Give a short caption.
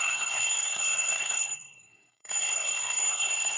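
Twin-bell quartz alarm clock ringing, its hammer rattling rapidly between the two metal bells.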